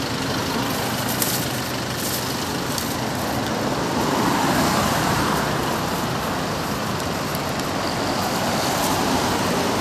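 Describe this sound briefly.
Steady city street traffic, with cars and motorcycles running past.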